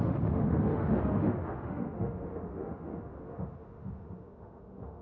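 Thunder rumbling, loud at first and dying away slowly over several seconds.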